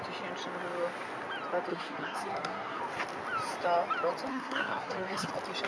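Birds chirping and calling, many short calls scattered throughout over steady background noise, with a brief sharp knock right at the start.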